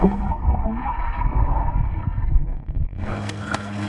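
Muffled, underwater churning and bubbling of swimming-pool water as a fully clothed man sinks after plunging in. About three seconds in the muffling lifts and the water sounds come through clearly as he surfaces.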